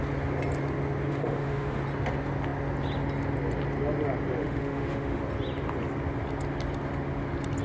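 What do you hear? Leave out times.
An engine idling steadily, a low even hum, with faint voices and a few brief high chirps in the background.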